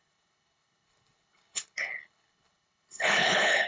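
A woman's breathy sigh, an audible exhale lasting under a second, comes about three seconds in. Before it there is near silence, broken by a faint click and a short small mouth sound.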